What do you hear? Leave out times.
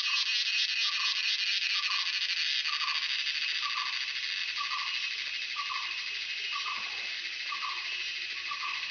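Cicadas singing: a loud, dense, pulsing high-pitched buzz.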